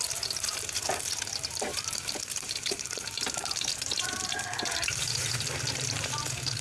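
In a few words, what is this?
frying egg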